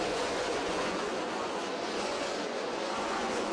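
Several 410 winged sprint cars racing in a pack, their methanol-burning V8 engines running at high revs, loud and steady with overlapping pitches that waver up and down as the cars work through the turn.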